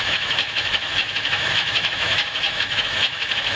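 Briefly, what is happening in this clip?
Antique Rockford metal lathe facing a spinning steel flat bar: the steady, even noise of the tool bit cutting across the face, over the lathe running.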